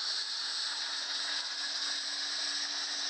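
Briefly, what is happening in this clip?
Router spindle of a gantry CNC mill running at high speed with its bit in a metal workpiece: a steady, loud, high-pitched whine.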